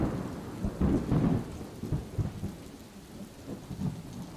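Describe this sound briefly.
Steady rain falling.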